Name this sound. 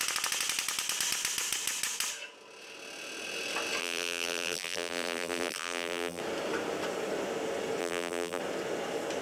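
hydraulic press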